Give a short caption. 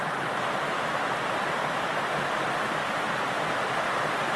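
Small creek waterfalls rushing steadily over rock ledges.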